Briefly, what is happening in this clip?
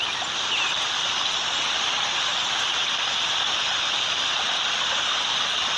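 Shallow mountain creek running over rocks: a steady rush of flowing water.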